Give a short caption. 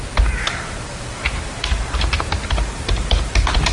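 Computer keyboard being typed on in short irregular runs of keystrokes with pauses between them.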